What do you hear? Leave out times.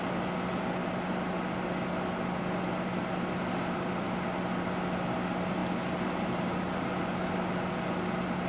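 Steady low machine hum that holds one pitch and does not change.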